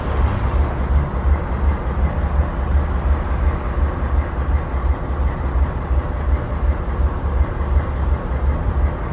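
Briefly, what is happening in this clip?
Diesel-electric locomotive idling at a standstill: a steady, heavy low rumble.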